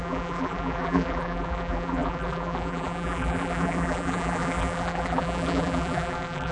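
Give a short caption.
Street traffic around a light-rail tram stop: bus and car engines running and vehicles passing in a steady din.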